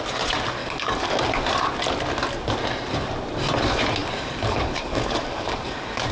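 A wooden spatula stirring crab pieces through curry gravy in a metal pot, the crab shells knocking and scraping against each other and the pot in irregular clicks.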